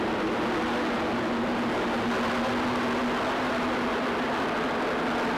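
A field of V8 stock-car racing engines running at full speed around the oval. A very loud, steady drone whose pitch shifts slowly as the cars go by.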